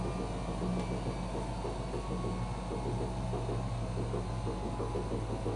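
Front-loading washing machine running near the end of a coloured cottons 40° wash: a steady motor hum with a fast, even whirr.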